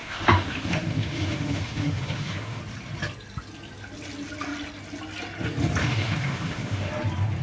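Kitchen tap water running and splashing onto a frying pan in a sink as a rubber-gloved hand rinses it, with a sharp knock about half a second in and a lighter one a few seconds later. The water stops just before the end.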